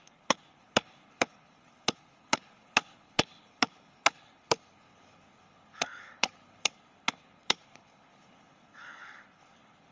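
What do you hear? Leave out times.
Hatchet chopping a thin branch on a wooden chopping block.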